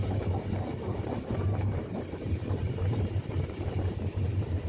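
Steam tank engine hauling a train, heard from inside a carriage: a steady low rumble with an uneven pulse.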